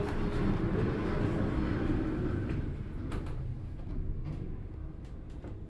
A ride in the elevator of the "City Center"